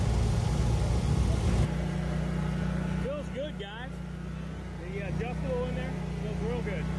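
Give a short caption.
Engine of a Cub Cadet Pro X 600 stand-on mower running with a steady hum.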